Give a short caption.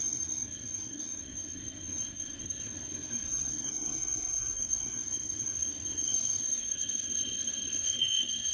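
Hand-pushed railroad turntable carrying a steam locomotive, its wheels squealing steadily on the rail as it turns.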